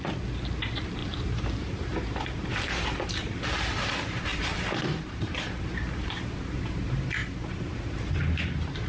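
Close-miked chewing of seasoned curly fries: scattered wet mouth clicks and smacks, with a louder smack about five seconds in.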